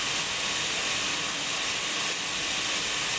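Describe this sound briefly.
A steady, even hiss.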